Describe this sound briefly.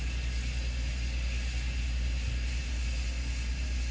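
Small single-engine skydiving plane's engine running steadily on the ground, a continuous drone with a thin steady high whine.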